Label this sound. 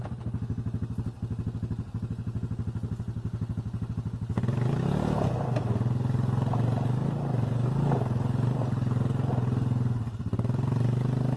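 ATV engine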